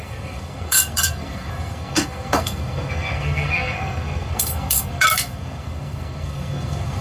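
Metal fork and spoon clinking against a glass mixing bowl as crab meat salad is mixed: about eight sharp clinks, scattered and uneven, over a steady low hum.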